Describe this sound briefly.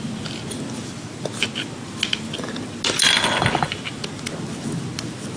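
Small knife blade whittling and scraping a thin wooden stick.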